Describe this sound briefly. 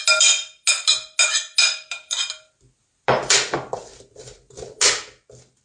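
Metal spoon clinking and scraping against a ceramic bowl and a metal baking tray as seasoned potato and carrot pieces are spooned out and spread.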